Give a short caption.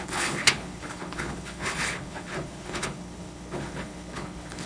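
Handling noise from hands working inside a steel computer case: scattered light clicks, taps and rubbing of fabric against the case.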